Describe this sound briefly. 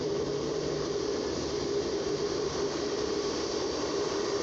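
Four Rolls-Royce Trent 500 turbofans of an Airbus A340-600 running at taxi thrust as the airliner taxis toward the listener.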